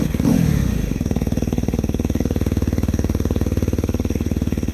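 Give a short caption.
Off-road dirt bike engine pulling under changing throttle, its pitch rising and falling with short drops as the rider works over the trail.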